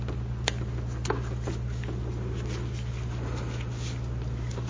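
Small clicks and rustling of insulated spade connectors being pushed onto the terminals of a rocker switch by gloved hands: one sharp click about a second in and a quick double click just after, over a steady low hum.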